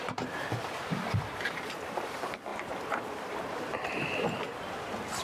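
Steady wind and sea wash around an open boat deck, with scattered light clicks and knocks of fishing gear being handled, the sharpest about a second in, and a brief faint high tone about three and a half seconds in.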